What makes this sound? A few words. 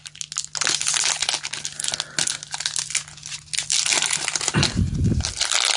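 booster pack wrapper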